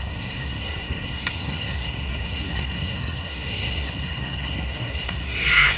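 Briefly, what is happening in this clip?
Insects calling steadily in the summer woods, a continuous high drone in two pitches, over a low rumble.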